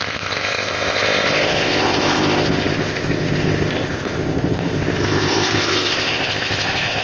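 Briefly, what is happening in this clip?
Small mini bike engine running steadily.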